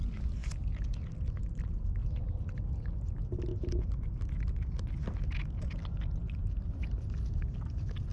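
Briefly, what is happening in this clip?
Two cats licking a squeeze tube of lickable paste treat: a quick, irregular run of small wet smacking clicks from their tongues and mouths, over a steady low rumble.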